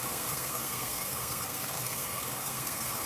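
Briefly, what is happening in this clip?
A 1985 Whirlpool Supreme belt-drive top-load washer filling: a steady gush of water pouring into the tub onto the clothes.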